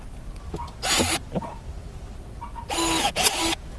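Cordless drill pre-drilling pilot holes in PVC pipe, run in several short trigger bursts, each rising in pitch as the motor spins up and falling as it stops.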